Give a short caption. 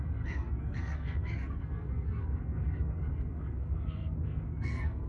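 Flock of waterbirds calling: short honking and squawking calls come in scattered clusters, over a steady low rumble.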